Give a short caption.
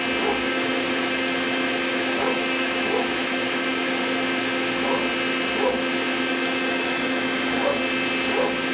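CNC milling machine running with a steady whine while a tapered end mill slowly cuts tapered holes in an index plate, with faint regular ticks.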